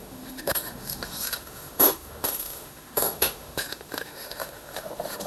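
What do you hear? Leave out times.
Scattered small clicks, taps and scrapes of hands and a screwdriver working on the plastic housing and circuit boards of a Wi-Fi repeater as its power board is unscrewed.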